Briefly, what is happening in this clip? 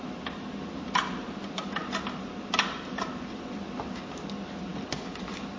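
A few sharp clicks and taps from the plastic tail light assembly and its wiring being handled and fitted, over a steady low hum.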